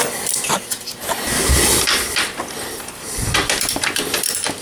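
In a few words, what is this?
hand tool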